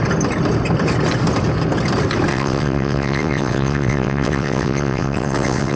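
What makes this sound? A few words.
car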